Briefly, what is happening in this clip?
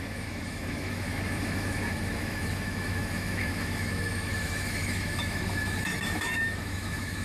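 Diesel engines of crawler excavators running steadily under load.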